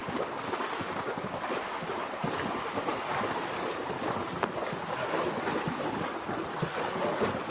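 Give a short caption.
Water splashing and churning as a pair of oxen wade through floodwater pulling a wooden cart, with wind on the microphone.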